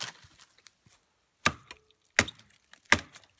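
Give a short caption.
Hatchet chopping dry wood.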